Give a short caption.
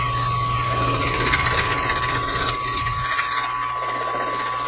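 Benchtop mill-drill running with a milling cutter taking a pass across a metal block: a faint steady motor whine over a low hum, with light cutting noise.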